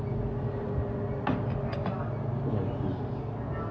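Metal ladle knocking sharply once against the cookware about one and a half seconds in, with two fainter taps just after, over a steady low kitchen hum.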